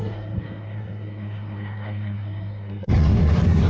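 Steady low drone of a light propeller plane's engine passing overhead, holding a few even tones. About three seconds in it cuts abruptly to a much louder, rough rumble like wind buffeting the microphone.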